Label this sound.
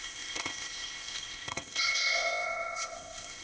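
toy tractor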